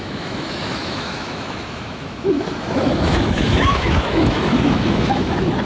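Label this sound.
ocean waves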